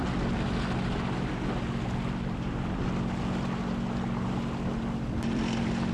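Boat motor running with a steady low hum at trolling speed, with wind buffeting the microphone and water rushing past the hull. About five seconds in it switches abruptly to a Sea-Doo jet ski's engine running over the water.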